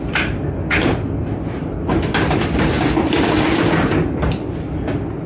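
Two light knocks, then a couple of seconds of rustling and scraping as groceries are rummaged through and a cardboard cereal box is picked up. The rustling is loudest about three seconds in.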